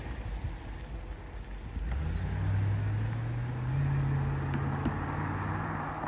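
Mercedes C43 AMG estate's 4.3-litre V8 engine running, its note rising about one and a half seconds in as the car pulls away. The engine note holds steady for a few seconds, then eases off and fades as the car moves into the distance.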